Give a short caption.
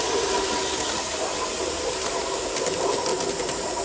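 Gauge 1 live-steam model of a JNR C57 locomotive (1978 Aster, alcohol fired) running on track with a steady hiss of steam.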